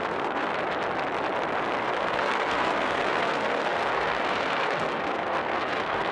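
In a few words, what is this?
aircraft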